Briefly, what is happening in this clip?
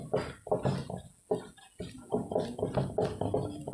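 Marker writing on a whiteboard: a quick, irregular run of taps and short scrapes as letters are written.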